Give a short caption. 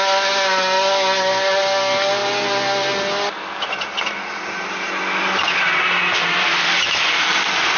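Race car engine driven hard up a gravel hillclimb road. The pitch rises through each gear and drops at several gear changes.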